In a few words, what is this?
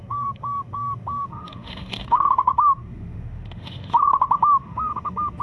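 zebra dove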